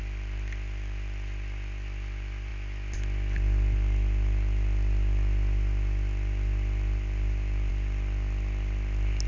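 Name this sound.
hum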